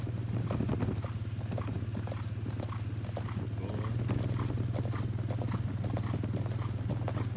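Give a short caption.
Hooves of several horses cantering on a paved road, a quick, even clip-clop rhythm, over a steady low hum.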